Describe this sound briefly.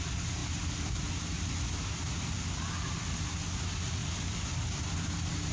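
Steady outdoor noise: a flickering low rumble under a constant hiss.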